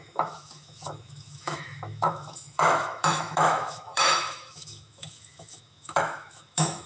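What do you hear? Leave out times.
Wire potato masher working boiled potatoes in a glass bowl.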